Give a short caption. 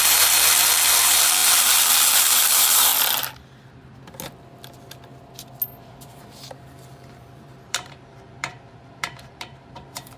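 Milwaukee cordless ratchet running in two long spins, backing out Torx bolts that hold a skid plate.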